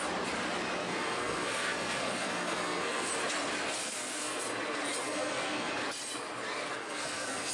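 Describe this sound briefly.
Freight train rolling past close by: a steady rush of steel wheels on rail, with rapid clicks over the rail joints and high wheel squeal here and there.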